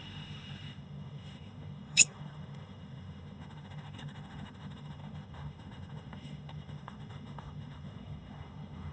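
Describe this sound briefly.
Colored pencil shading on paper, a soft continuous scratching of strokes over a steady low hum.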